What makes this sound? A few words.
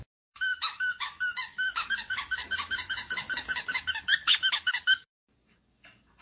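squeaking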